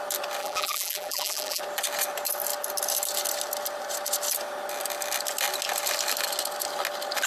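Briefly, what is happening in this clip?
Bundles of wire pigtails with plastic plug ends being handled and fished through the openings of a plastic electrical enclosure: irregular rustles, clicks and rattles, over a faint steady hum.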